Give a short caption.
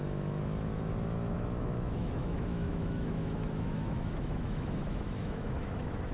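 Motorcycle engines running and revving, rising and falling in pitch, with wind rushing over the microphone.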